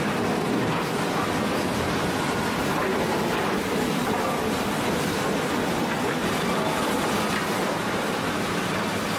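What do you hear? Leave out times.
Sawmill chain transfers, belt conveyors and roller decks running steadily as a continuous mechanical din.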